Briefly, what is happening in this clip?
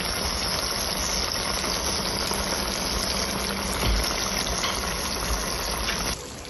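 Kefta tajine sauce simmering in a clay tajine as eggs poach in it: a steady bubbling hiss.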